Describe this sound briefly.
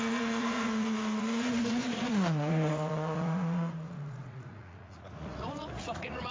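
A car engine held at high revs through a burnout, a steady high note with tyre squeal.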